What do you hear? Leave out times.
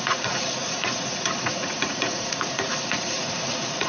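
Chopped garlic and diced onion sizzling in hot oil in a nonstick frying pan, stirred with a wooden spatula that scrapes and clicks against the pan.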